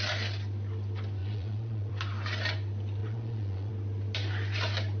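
Spatula stirring rice through coconut milk in a wok, in three pairs of short scraping strokes about two seconds apart, over a steady low hum. This is the aron stage, the rice par-cooked in its coconut liquid and stirred constantly so it doesn't stick to the wok.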